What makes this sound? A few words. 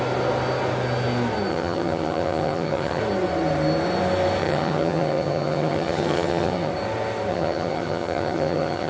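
vacuum cleaner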